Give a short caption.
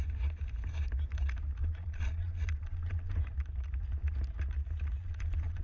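Horse-drawn marathon carriage driven at speed over grass and dirt, heard from its rear step: a steady, heavy low rumble with frequent irregular rattles and knocks from the metal carriage.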